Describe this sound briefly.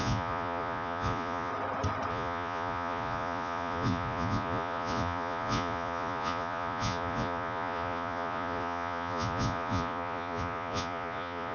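Popcorn kernels popping in a covered pan with a glass lid.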